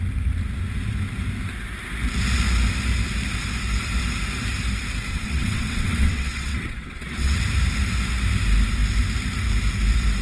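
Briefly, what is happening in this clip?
Wind buffeting a skydiver's camera microphone during a wingsuit jump descent: a steady low rumble, with a few sharp clicks.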